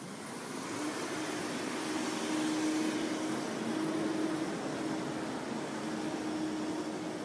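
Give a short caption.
UPS delivery truck running past.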